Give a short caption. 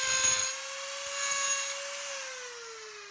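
RYU RDG6-1 electric die grinder running at full speed with a steady high whine, its mounted grinding stone pressed against a metal plate in several bursts of grinding.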